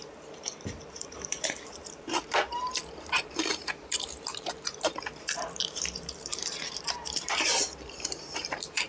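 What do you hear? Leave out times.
Close-miked chewing and lip smacking of a person eating chicken leg curry and khichuri by hand, with many short wet mouth clicks throughout.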